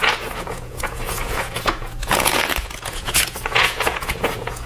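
A deck of tarot cards being shuffled by hand: papery rustling and flicking of cards in irregular bursts, the loudest about two and a half seconds in.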